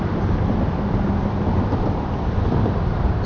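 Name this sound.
ambient noise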